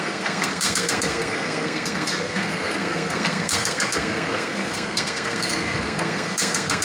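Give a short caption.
Jute mill cloth-folding machinery running.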